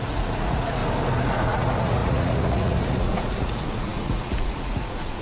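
Beef bacon and fried egg sizzling softly in rendered fat on a 17-inch tabletop Blackstone griddle, with fine crackles and pops. A low rumble swells and fades about one to three seconds in.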